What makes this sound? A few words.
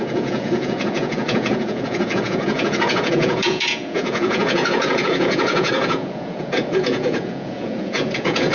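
pipe scraping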